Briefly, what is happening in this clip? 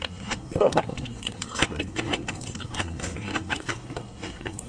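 Close-miked eating sounds: repeated crisp bites and wet chewing as round fruit balls and a glazed sponge cake are eaten.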